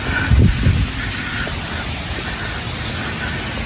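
Outdoor yard ambience as a phone is carried on foot. Soft low thumps come about half a second in, over a steady low rumble, with faint distant bird calls.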